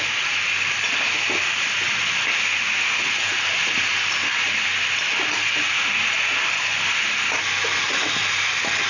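Cauliflower florets sizzling steadily in hot oil and spice paste in a metal kadai, stirred with a metal spatula that clicks against the pan a few times.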